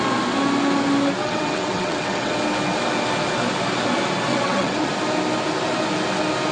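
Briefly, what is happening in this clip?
Countertop blender running at high power, blending frozen peas and cashews with water into a soup.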